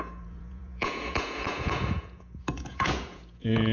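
Steel claw hammer tapping a headless nail into a pine board: a single tap, then four quick light taps about half a second in, and a few more near the end.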